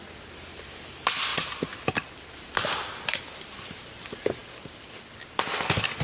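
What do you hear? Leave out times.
Hatchet chopping and splitting a cedar billet on a stump chopping block: a few light taps.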